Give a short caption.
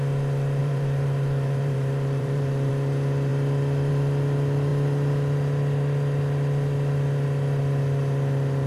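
Motorcycle engine running at a steady cruise, a constant even drone that holds nearly the same pitch throughout.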